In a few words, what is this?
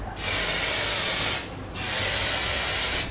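spray can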